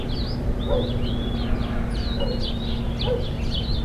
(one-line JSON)
{"title": "Santorini near Oia, 7 a.m., time to wake up", "latitude": "36.48", "longitude": "25.38", "altitude": "22", "timezone": "Europe/Berlin"}